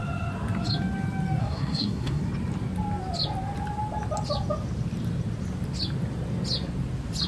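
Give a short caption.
Chickens clucking in short broken calls.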